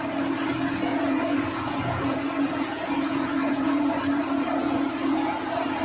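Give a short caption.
Steady whir of an electric motor, such as a fan or compressor, running continuously with a constant hum underneath.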